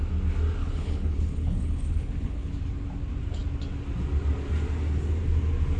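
Steady low rumble of ambient background noise, with two faint ticks about three and a half seconds in.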